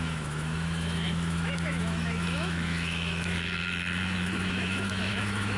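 A motor engine droning steadily as a low, even hum with a higher tone above it, and a higher whine joining it about halfway through.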